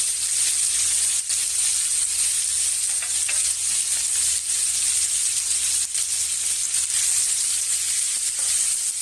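Pieces of pork frying in hot oil in a wok: a steady sizzle with faint scattered pops.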